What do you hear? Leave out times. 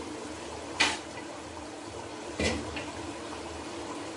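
A sauce with split chickpeas (chana dal) bubbling at a boil in a nonstick pan while it is stirred with a wooden spatula; the dal is being cooked until soft.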